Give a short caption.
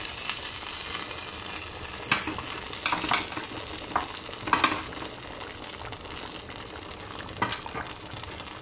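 Chicken simmering in a thin white sauce in a frying pan.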